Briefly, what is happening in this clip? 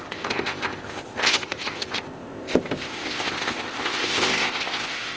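Plastic bags and packaging film rustling and crinkling as they are pushed aside and pulled out of a dumpster, with many sharp crackles.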